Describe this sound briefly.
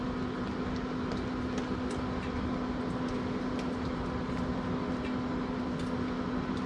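A steady machine hum holding a constant low tone.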